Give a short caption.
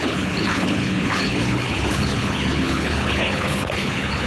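Car engine idling steadily.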